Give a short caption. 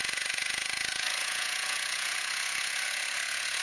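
S.E.L. 1520 "minor" toy steam engine running fast, its cylinder and flywheel making a rapid, even clatter over a steady steam hiss.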